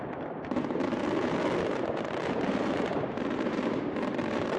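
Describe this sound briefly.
Aerial mascletà by Pirotecnia Valenciana: a loud, dense, continuous barrage of firework shells and salutes bursting overhead.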